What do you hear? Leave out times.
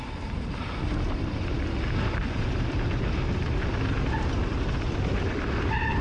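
Wind rushing over the camera microphone and mountain-bike tyres rolling over a dirt trail during a descent, the rumble rising and falling with speed.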